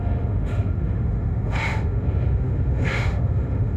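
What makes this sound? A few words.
breathing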